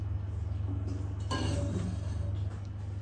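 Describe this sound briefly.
A metal can-shaped drinking tumbler clinking and clicking as it is handled.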